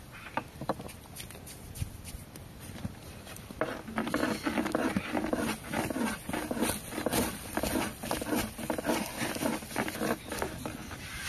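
Irregular small clicks and knocks of objects being handled, busier from about four seconds in, with a faint muffled murmur underneath.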